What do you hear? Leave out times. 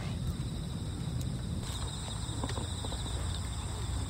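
Harbour-side outdoor ambience at dawn.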